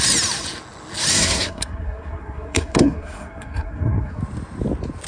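Two short runs of a power tool, each about half a second, followed a second later by two sharp metallic clicks in quick succession, with softer handling knocks on the metal roof plate.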